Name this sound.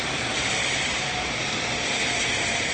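rain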